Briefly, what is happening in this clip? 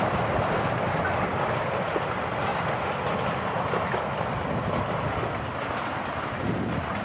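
Heavy hailstorm with rain: hailstones pelting down in a dense, steady roar.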